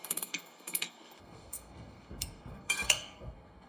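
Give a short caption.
Two forks shredding leftover pot roast, their tines clicking and scraping against the dish in quick, irregular taps.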